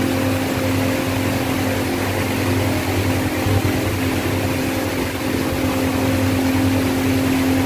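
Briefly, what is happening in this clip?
A steady machine hum: a constant low drone with fixed tones, over an even hiss that does not change.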